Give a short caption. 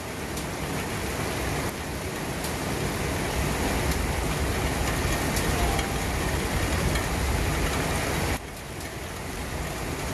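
Steady rain, a dense even rush of noise with no breaks in its texture.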